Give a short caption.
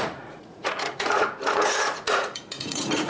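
Clattering, scraping and tapping as a long kitchen utensil is worked into a bottle of thick sauce to loosen it, with many quick knocks.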